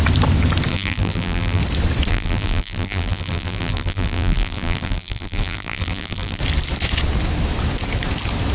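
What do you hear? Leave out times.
Two cats crunching dry cat kibble from a dish close up, a string of quick, irregular crunches and clicks.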